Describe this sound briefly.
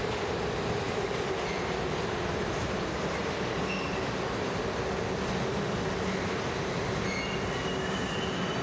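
New York City subway train running past along the station platform, a steady loud rumble of wheels on rail.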